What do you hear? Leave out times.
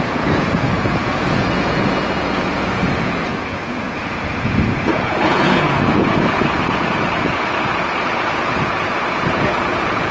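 Bristol Lodekka FS6G double-decker's Gardner six-cylinder diesel engine pulling away, mixed with the engines of other buses running in the same yard.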